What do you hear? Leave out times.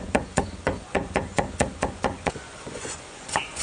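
Knife chopping garlic and ginger on a wooden chopping board. A few single strikes come first.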